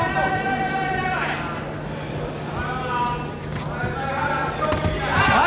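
Shouts and calls from the hall, with a loud burst of shouting near the end as the fighters exchange kicks. Scattered dull thuds of bare feet stepping and striking on the taekwondo mat, over a steady low electrical hum.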